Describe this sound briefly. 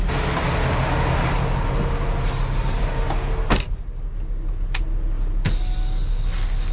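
Diesel engine of a Peterbilt semi-truck running steadily.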